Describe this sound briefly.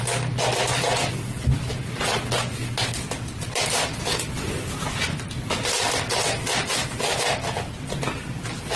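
A plastic speedcube turned rapidly by hand during a solve: a fast, uneven stream of clicks and clacks as its layers snap round.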